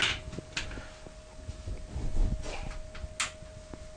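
Handling noise at a wood lathe: a sharp knock just after the start, then a few light clicks and soft rustles as the lathe's control box and a bowl gouge are handled, over a faint steady hum.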